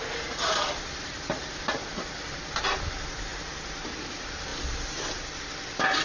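Metal shovel scooping and scraping through a pile of dry powdered feed material on a hard floor: a handful of short scrapes, the loudest near the end, over a steady hiss.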